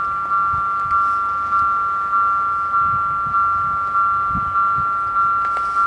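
Level crossing warning bells ringing, a steady two-tone ding re-struck evenly about five times every three seconds, warning that a train is approaching.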